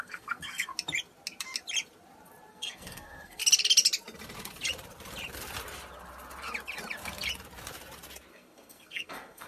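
A flock of budgerigars chirping and chattering in short, scattered calls, with a louder burst of chatter about three and a half seconds in. Wings flap as some birds fly between the perches and nest pots.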